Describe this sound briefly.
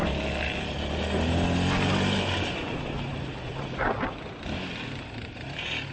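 ATV engine running under throttle while riding over sand.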